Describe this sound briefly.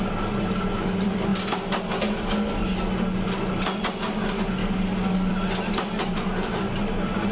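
Power punch press running with a steady motor hum and repeated sharp clacks as its die punches drum bush shapes out of a sheet of old tyre rubber.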